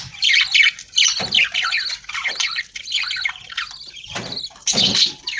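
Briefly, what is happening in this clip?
A flock of budgerigars chattering in quick, high chirps that come in louder clusters.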